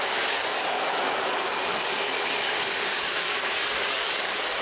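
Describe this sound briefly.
An intercity passenger train hauled by an EP08 electric locomotive approaches and runs past.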